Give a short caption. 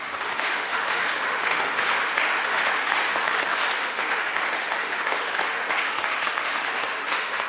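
Crowd applauding: two separate applause recordings.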